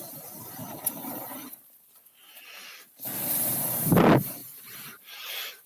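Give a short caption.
Meat sizzling on a charcoal grill: a hiss that comes and goes in uneven stretches.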